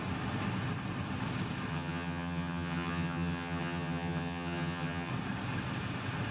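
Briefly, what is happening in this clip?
John Deere 9560STS combine running steadily under load while harvesting corn: its engine and threshing machinery make a constant hum of several steady tones.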